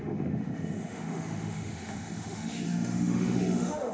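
A motor vehicle's engine running steadily with road noise, its hum growing louder for about a second near the end.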